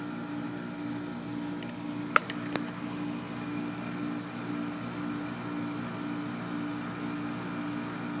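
A steady machine hum with several low tones throughout. About two and a half seconds in, a sharp click followed by two lighter clicks as a caulking gun is squeezed.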